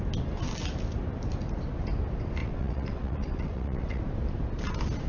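Two bites into a slice of toast topped with tartar sauce and bacon and egg, one about half a second in and one about four and a half seconds in, over a steady low hum.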